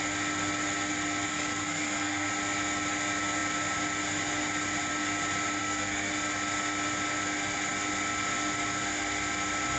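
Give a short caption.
1512F3 CNC vertical turning lathe running: a steady whine and hum made of several held tones.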